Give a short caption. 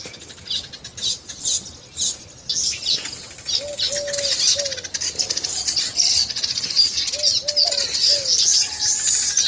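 A colony of baya weavers chattering and chirping, the dense high-pitched chorus swelling and fading in long stretches. Beneath it, a lower, short call repeats in small groups throughout.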